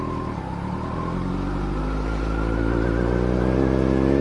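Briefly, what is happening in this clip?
Kawasaki Z900 inline-four engine pulling away from a standstill.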